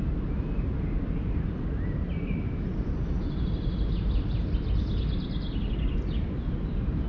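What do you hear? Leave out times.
A songbird sings short, fast trilled phrases several times, one falling in pitch and ending in a quick downward sweep. Under the birdsong runs a steady low rumble.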